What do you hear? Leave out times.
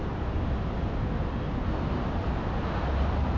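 Wind buffeting the microphone of a rider on a moving bicycle.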